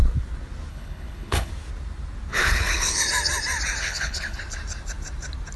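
Low indoor rumble with two sharp knocks, about one second and a second in, then a breathy hiss from about two seconds in.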